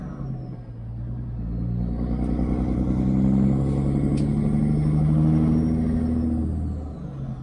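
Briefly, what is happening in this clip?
Kenworth W900 semi-truck's diesel engine pulling up through the gears. The engine climbs in pitch.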